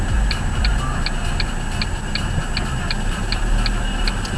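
A car's indicator flasher ticking inside the cabin at about three to four ticks a second in an uneven tick-tock rhythm, over the low rumble of the car's idling engine.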